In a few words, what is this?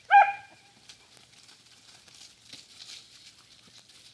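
dog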